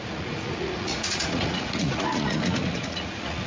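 San Francisco cable car rolling along with a steady low rumble from the cable and wheels, with a run of quick clicks and clanks about a third of the way in and again about two-thirds in.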